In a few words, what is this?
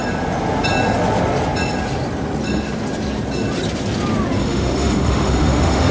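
diesel locomotive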